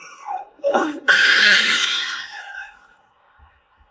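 A toddler crying: short rising-and-falling whimpering cries, then a long loud scream-like wail about a second in that dies away near the three-second mark.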